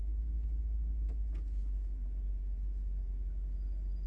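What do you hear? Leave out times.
Steady low rumble of a car on the move, the engine and road noise of a 1971 Dodge Challenger convertible.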